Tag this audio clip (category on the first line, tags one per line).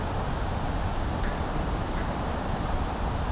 Soundscapes > Nature
alice-holt-forest
data-to-sound
nature
phenological-recording
raspberry-pi
sound-installation